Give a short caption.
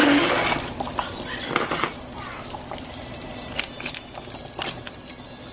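Cubed raw potatoes tipped from a glass dish into a pot of simmering pork stew, plopping and splashing into the thick sauce with a few sharp knocks of glass on the pot's rim.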